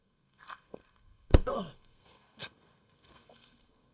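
A sharp thump about one and a half seconds in, trailed by a falling pitched sound, among a few softer scuffs and a short click shortly after.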